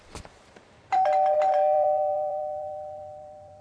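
Two-tone doorbell chime: a ding-dong, higher note then lower, that rings on and fades away over about three seconds. A faint click comes just before it.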